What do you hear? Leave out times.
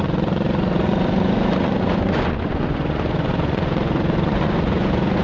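Honda Shadow Sabre's carbureted V-twin, re-jetted with a DynoJet kit and running Vance & Hines Longshots pipes, accelerating on the road.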